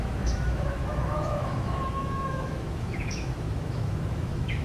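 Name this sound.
rooster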